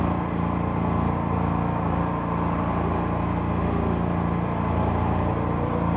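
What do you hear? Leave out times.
Coot ATV's engine running steadily while driving slowly along a rough woodland trail.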